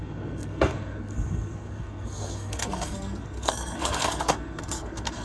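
Light clicks and clinks of small steel nail tools being handled, with brief rustling, over a steady low hum.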